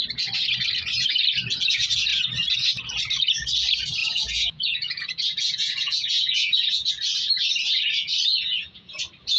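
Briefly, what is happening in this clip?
A budgerigar colony chattering: many budgies' dense, continuous warbling chirps.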